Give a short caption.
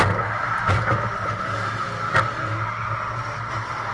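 Rear-wheel-drive banger race car's engine heard from inside its stripped cabin, running hard and revving up and down as the driver lifts and accelerates.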